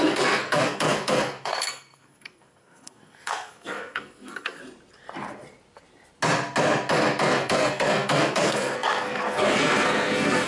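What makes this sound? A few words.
hammer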